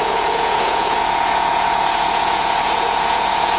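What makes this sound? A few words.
spray gun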